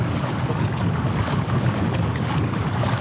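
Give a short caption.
Steady wind rumbling on the microphone at the seashore, with small waves washing in underneath; the level stays even throughout.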